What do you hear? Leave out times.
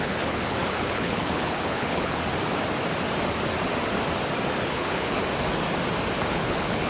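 Toxaway Falls, a waterfall sliding down a broad sloping rock face and splashing into the pool at its foot, making a steady, even rush.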